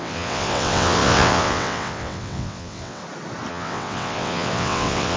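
Sea waves washing onto a beach, swelling twice about three seconds apart, with wind buffeting the microphone.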